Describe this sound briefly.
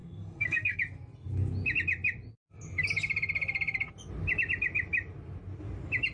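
Female yellow-vented bulbul (trucukan) giving the fast, dense chattering call used to call a male.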